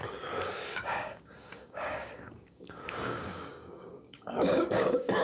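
Men coughing and clearing their throats in a string of rough bursts after eating very spicy food; the loudest coughing comes toward the end.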